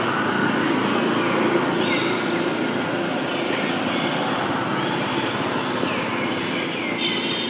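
Steady outdoor background rumble, with short high falling chirps recurring every second or so.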